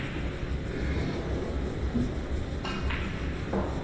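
Snooker balls clicking: a sharp click as the cue ball strikes a red right at the start, then fainter short knocks around three seconds in over low hall ambience.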